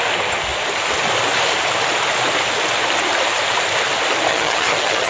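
Shallow forest river flowing, a steady rush of running water, with a steady high-pitched whine above it.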